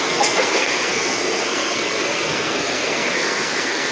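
Rushing water of a small rocky stream pouring over a little cascade: a steady, even rush.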